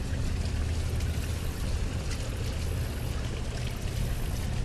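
Steady outdoor background noise: a low rumble with a faint hiss above it, and no distinct event.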